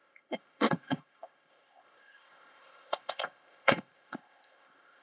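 Computer keyboard keystrokes: scattered clicks in short irregular clusters, with a faint steady hum underneath.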